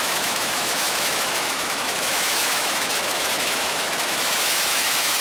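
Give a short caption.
Long strings of firecrackers going off without pause, the cracks merging into one continuous, very loud din.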